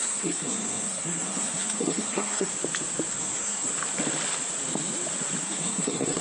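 Water sloshing and trickling in a shallow, rocky stream around a wading angler, over a steady high-pitched insect drone. Scattered short, faint wavering calls or voice fragments come and go.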